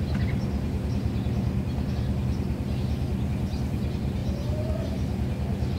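Outdoor ambience: a steady low rumble with faint, scattered bird chirps above it.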